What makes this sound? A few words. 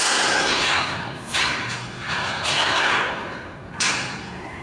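knocks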